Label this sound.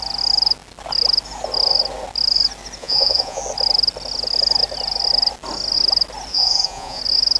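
insect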